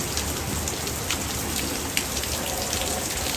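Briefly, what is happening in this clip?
Hard rain falling steadily: a dense hiss of drops hitting surfaces, with many small individual drop ticks.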